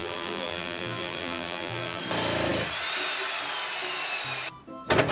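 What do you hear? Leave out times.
Corded handheld power tool cutting into an old wooden sill beam.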